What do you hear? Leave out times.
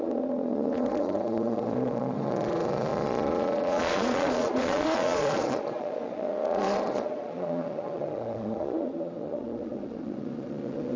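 Tuned BMW 2.8i straight-six engine of a rally Land Rover Defender, heard close to its exhaust outlet, being revved repeatedly.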